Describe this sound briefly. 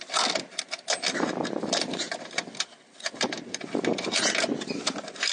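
Metal clinks and rattles of a tensioner and its bolt being handled and fitted by hand against an engine timing cover, with gloved hands rustling.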